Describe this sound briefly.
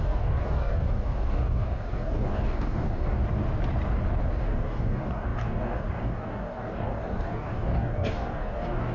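Steady wind rush on the microphone and rolling tyre noise from a Trek Farley 9.6 fat bike being ridden, with a faint hum and a few small clicks.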